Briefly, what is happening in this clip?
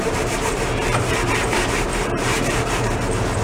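Scouring pad scrubbing steadily back and forth on painted metal, working lacquer thinner in to strip black spray paint off the original finish.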